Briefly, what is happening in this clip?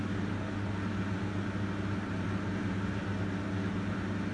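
Profilo CMS140DTR front-loading washing machine running in its spin program, a steady, even hum with no knocks or changes.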